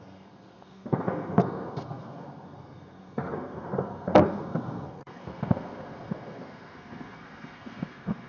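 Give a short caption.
Explosions and gunfire.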